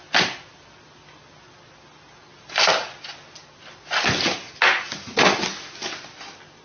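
A run of short swishing, scuffing noises: one soon after the start, another about three seconds in, then several in quicker succession.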